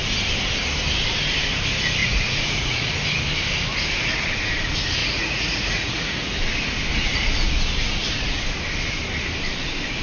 Soundscapes > Urban
250729 180458 PH Hundreds of flying foxes
Hundreds of flying foxes (acerodon jubatus) at Puerto Galera. (take 4) I made this recording at dusk, in Puerto Galera (Oriental Mindoro, Philippines) while hundreds (maybe thousands ?) flying foxes were screaming and flying in the wind. Very impressive ! In the background, one can hear some noise and hum from the town. Recorded in July 2025 with a Zoom H5studio (built-in XY microphones). Fade in/out applied in Audacity.
acerodon-jubatus, ambience, atmosphere, bat, bats, field-recording, flying-fox, flying-foxes, hum, Philippines, Puerto-Galera, scream, screaming, soundscape, suburban, town, wind, windy